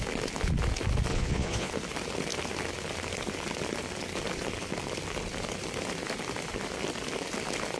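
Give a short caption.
Steady rain falling, an even hiss dotted with the ticks of individual drops.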